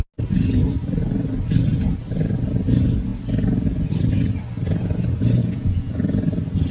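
Kitten purring close to the microphone: a low rumble that swells and eases about once a second with its breathing.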